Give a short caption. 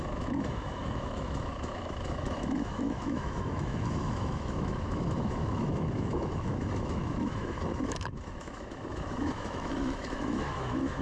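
A 300cc two-stroke dirt bike engine running under throttle while riding a trail, the engine note rising and falling with the throttle.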